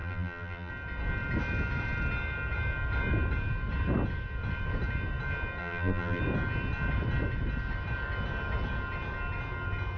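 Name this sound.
crossing bell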